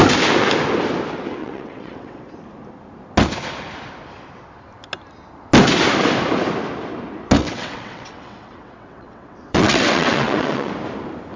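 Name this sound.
fireworks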